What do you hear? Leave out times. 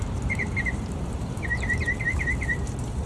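Mockingbird singing: bursts of quick repeated notes, each phrase repeated several times before it switches to a different one, over a steady low rumble of road traffic.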